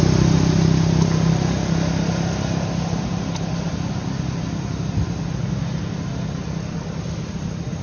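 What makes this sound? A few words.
motor vehicle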